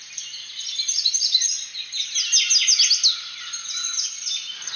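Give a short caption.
Birds chirping and singing, with many quick rising and falling calls.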